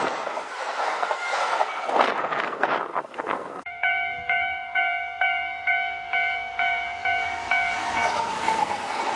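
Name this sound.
level crossing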